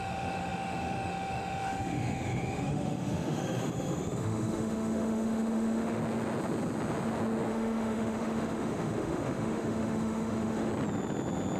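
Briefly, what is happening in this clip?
Electric motor and propeller of a HobbyZone Super Cub RC plane, heard from a camera on board.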